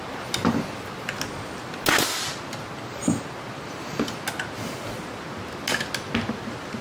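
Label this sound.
nail gun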